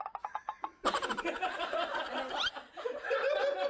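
A group of people laughing together: a quick run of short laughs in the first second, then several voices laughing loudly at once from about a second in.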